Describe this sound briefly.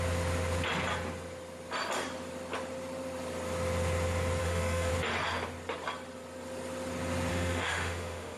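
Komatsu PC130 excavator running, its diesel engine swelling and easing in waves as the hydraulics open, close and rotate the log grapple, with a steady whine. About a dozen sharp metallic knocks and clanks from the grapple and its mounting come at irregular intervals.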